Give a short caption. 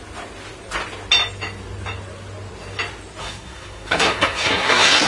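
Metal tubing and tools being handled on a wooden workbench: clinks and clatters.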